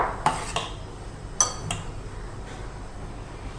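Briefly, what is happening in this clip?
A serving spoon clinking and knocking against a bowl and a dish while custard is spooned out.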